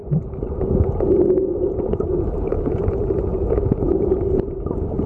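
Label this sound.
wind, underwater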